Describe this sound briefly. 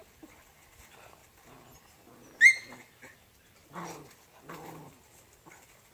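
Dogs yipping and whining in short calls.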